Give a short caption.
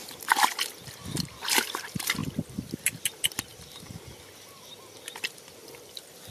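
Shallow muddy water sloshing and splashing in short, irregular bursts as it is stirred, typical of hand-fishing for catfish in a drying pool.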